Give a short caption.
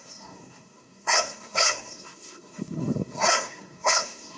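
A dog barking in short groups.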